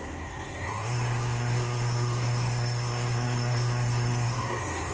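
KitchenAid Artisan stand mixer running with its wire whisk, beating egg whites and hot sugar syrup into Italian meringue. The motor whine steps up in pitch about a second in as it comes up to medium speed, holds steady, and winds down near the end.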